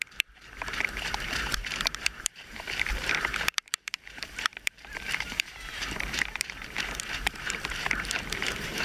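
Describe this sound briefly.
Wind rushing over a helmet-mounted camera microphone while a ridden horse moves fast along a wet, muddy track, with its hooves knocking and splashing through the mud.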